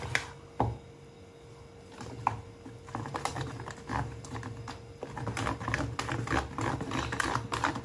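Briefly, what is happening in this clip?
A steel spoon beating a thick batter of flour, semolina and milk in a steel bowl.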